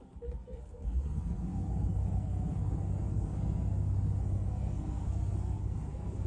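Boat engine running under way, getting louder about a second in and then holding a steady low drone.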